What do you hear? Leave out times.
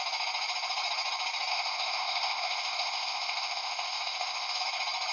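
Jensen 20G model steam engine running steadily with its home-made geared speed-reducing transmission, driving a model beam water pump by belt: an even whirring hiss with no separate beats.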